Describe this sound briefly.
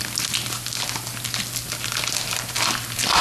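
Hands handling sandwich makings on a kitchen counter: soft crinkling and tearing of bread and deli meat.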